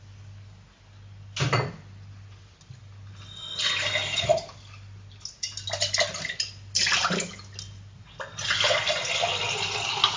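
Kitchen tap running water into a glass: a knock about one and a half seconds in, then short runs of water about three and a half and six and a half seconds in, and a steady flow from about eight and a half seconds in.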